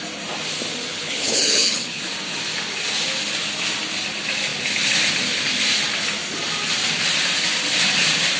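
Steady hiss-like background noise of a shopping centre, with a brief louder noise just under one and a half seconds in.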